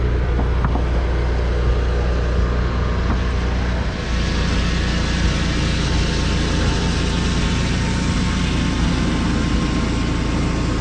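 Mahoe Minimax swing-blade sawmill's engine running steadily; about three and a half seconds in, the circular blade enters a white oak cant and the hiss of the blade cutting through the wood joins in and keeps on.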